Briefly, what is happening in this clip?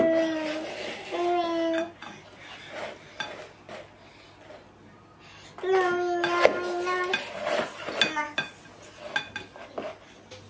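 A metal whisk and spatula stirring batter in a glass mixing bowl.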